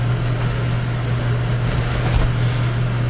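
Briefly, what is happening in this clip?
A steady low hum with faint clicks and rustles of a dropper post's control cable being handled and pulled taut at its handlebar lever.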